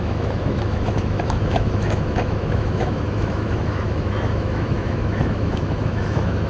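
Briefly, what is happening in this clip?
Horse cantering on a sand arena, its hoofbeats heard over a steady low rumble.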